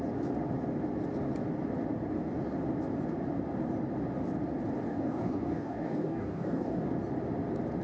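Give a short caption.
Steady cabin noise inside a British Airways Airbus A320-232 on approach: the even rush of airflow and its IAE V2500 engines, heavy in the low and middle range with a faint steady hum running through it.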